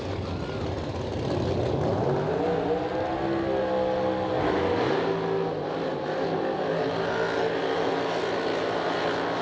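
Drag race cars' engines revving up and held at high revs through burnouts, tyres spinning. One engine climbs in pitch about two seconds in, a second joins with its own rise about five seconds in, and both hold a steady high note until it cuts off at the end.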